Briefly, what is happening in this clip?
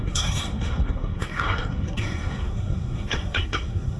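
A metal spoon stirring curry in a metal kadai.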